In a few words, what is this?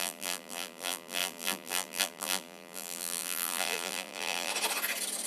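knife sharpening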